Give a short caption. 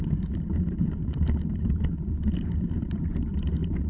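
A steady low rumble of wind and ride vibration on a mounted action camera traveling over a rocky singletrack, with frequent short knocks and rattles from the rough ground.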